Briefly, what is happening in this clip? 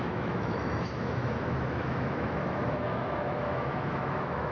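Steady, loud noise of heavy road traffic on a busy multi-lane city road, with a few faint high squeals here and there.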